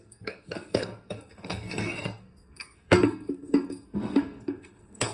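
Steel dishes and utensils clinking and knocking in an irregular series of a dozen or so sharp strikes, some of them ringing briefly.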